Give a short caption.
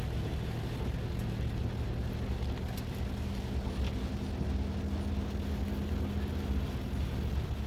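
Car engine running steadily, heard from inside the cabin as a low hum whose pitch shifts a little now and then.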